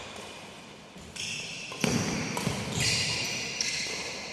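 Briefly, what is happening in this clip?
Badminton doubles rally: a string of sharp racket hits on the shuttlecock, each echoing off the walls of a large hall, mixed with sneakers squeaking on the wooden court floor.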